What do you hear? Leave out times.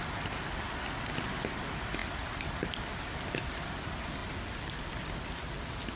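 Steady rain falling, an even hiss with individual drops ticking sharply on a surface.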